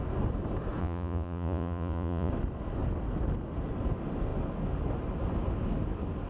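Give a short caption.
Steady rumble of wind on the microphone mixed with the drone of a riding scooter's engine and tyres on the road.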